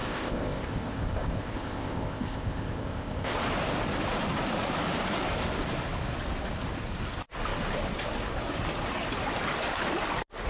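Sea waves washing and surging along the shore, with wind rumbling on the microphone. The sound changes abruptly a few times and drops out briefly twice.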